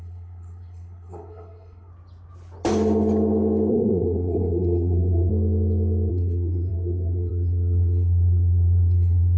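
Large Japanese bronze temple bell (bonsho), rung as the morning bell, struck once about two and a half seconds in by a hanging wooden beam. A sharp boom gives way to a long, deep hum that slowly wavers in loudness. Before the strike, the hum of the previous stroke is still sounding.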